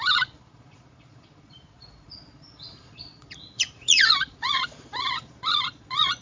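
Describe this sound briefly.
Baby monkey crying: short, high-pitched, wavering calls, three in a quick run.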